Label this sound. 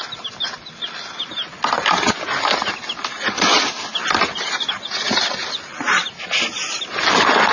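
chick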